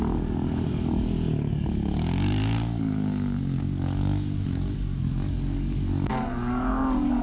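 Motorcycle and car engines revving and accelerating past. The pitch swings up and down, with a hard run of revs about two seconds before the end.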